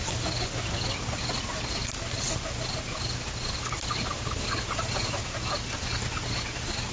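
A cricket chirping steadily, about two short high chirps a second, over a low steady hum, with two sharp clicks about two and four seconds in.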